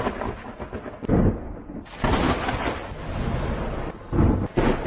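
Electric arc welding crackling and sputtering, a dense noise that surges several times over a low rumble.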